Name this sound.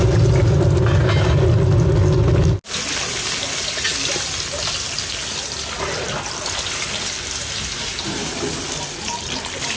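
deep frying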